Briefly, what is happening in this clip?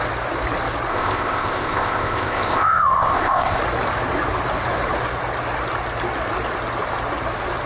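Shallow river running steadily, its rippling water giving an even rushing hiss.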